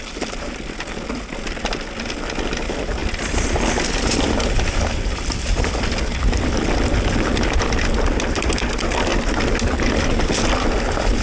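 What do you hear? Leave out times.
Mountain bike riding on a dirt trail: tyres rolling over dirt with many small rattles and clicks from the bike, and wind rumble on the microphone.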